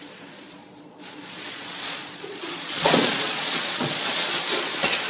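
Thin plastic bag crinkling and rustling as a cat grips it in its mouth and drags it across a tile floor. The crackle grows louder and denser about two and a half seconds in.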